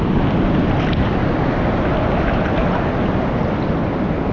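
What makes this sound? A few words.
surf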